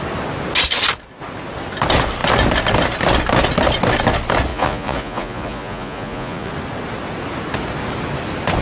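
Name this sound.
cricket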